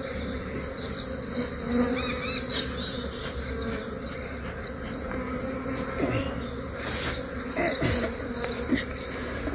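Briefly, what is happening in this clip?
A honey bee swarm buzzing, a steady hum of many bees.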